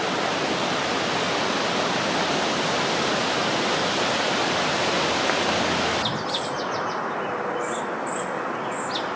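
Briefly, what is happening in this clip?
Steady rushing water.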